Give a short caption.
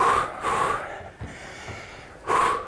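A person breathing hard from exertion.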